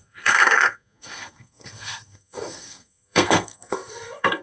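A spatula stirring chopped onions into dry-roasted besan masala in a kadhai, scraping and knocking against the pan. The loudest is a ringing knock about half a second in, with softer scrapes after it and two more knocks near the end.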